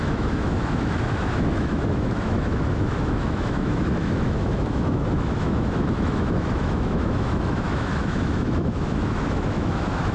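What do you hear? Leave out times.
Steady rushing road noise of a car driving along a highway: tyre rumble mixed with wind buffeting the microphone.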